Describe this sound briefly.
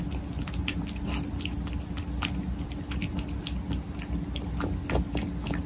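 Calico cat eating wet cat food: faint, irregular wet chewing clicks and smacks.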